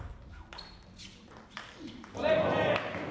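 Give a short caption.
Two table tennis rallies: the ball clicking quickly back and forth off the bats and table.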